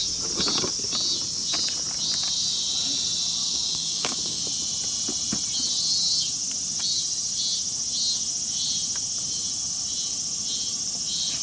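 Steady high-pitched insect chorus, joined about halfway through by a pulsing insect call repeating about twice a second. A few light clicks and knocks come in the first half.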